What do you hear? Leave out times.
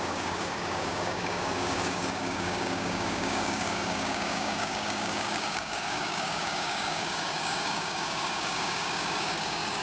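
Diesel engine of a 1959 Menck M60 cable excavator running under load, its tone shifting as the winches work the clamshell grab.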